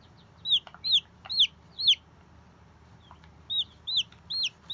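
Baby chicken chick peeping loudly in two runs of about four peeps each, with a pause of about a second and a half between; each peep is a short high note that rises and then falls in pitch.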